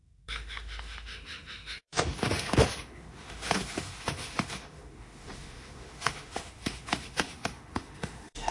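A cat's claws scratching and scuffing on a round cardboard scratcher: a run of irregular sharp clicks and crackles, loudest about two and a half seconds in.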